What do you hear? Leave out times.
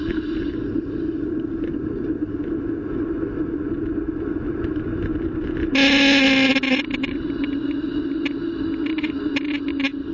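Riding noise picked up by a bike-mounted camera: a steady hum with rattles and knocks as the mount shakes over the road.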